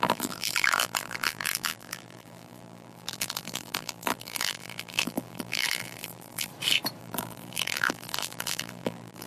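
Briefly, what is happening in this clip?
Dry hamster food mix of seeds, grains and freeze-dried pieces being spooned and poured into ceramic bowls: bursts of dry rattling and clinking with short pauses between.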